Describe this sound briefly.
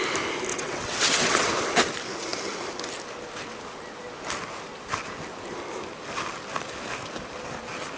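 Intermittent rustling and scuffing of footsteps and clothing in dry leaf litter and brush at the foot of a tree, with scattered short scrapes.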